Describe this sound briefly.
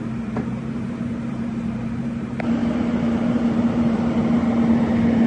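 Steady hum of commercial pizza-kitchen machinery.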